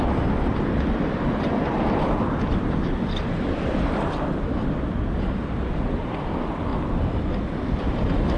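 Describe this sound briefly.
Road traffic.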